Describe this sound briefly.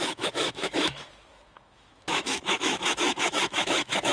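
Folding saw cutting through a thin stick with rapid back-and-forth strokes, in a string of short bouts with brief pauses. The saw is held still between the knees and the wood is drawn across the blade.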